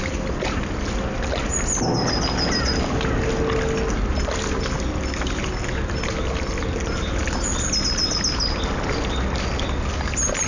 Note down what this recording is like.
Berlin Plänterwald, at the river Spree, place revisited, on an early spring day. During the first minute, the rusty squeeky ferris wheel from the nearby abandoned fun fair can be heard, turning in the wind, also sounds from the power plant and cement factory, they seem to be in operation all the time. (Sony PCM D50, DPA 4060)